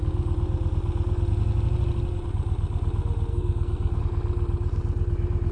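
Yamaha XV950 Bolt's air-cooled V-twin running at low revs with a steady low pulsing beat, easing off about two seconds in as the bike slows.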